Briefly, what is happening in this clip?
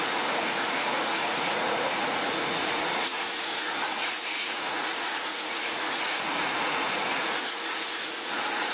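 CPT pressure washer running steadily at 120 bar, its motor and pump humming under the hiss of the water jet spraying onto a motorcycle's frame and rear wheel.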